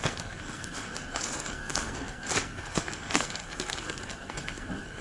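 Clear plastic bag crinkling as hands work its top edge closed, with irregular sharp crackles.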